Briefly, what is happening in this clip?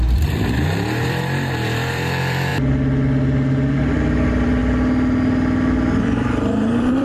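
Lincoln Town Car drag car's engine at full throttle on a drag-strip pass, its pitch climbing and holding through the gears, heard again from several angles.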